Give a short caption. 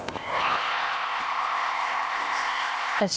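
Tennis rally on an indoor court: the sharp pops of the ball off the rackets and the court.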